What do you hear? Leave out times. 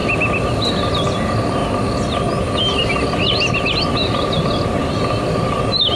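Outdoor nature ambience: birds chirping and twittering in short repeated phrases over a steady high insect hum, with a few sharp clicks.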